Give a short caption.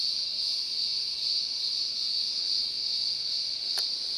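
Cicadas singing.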